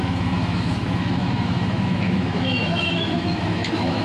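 Steady low background hum with faint voices in it, and one sharp click just before the end.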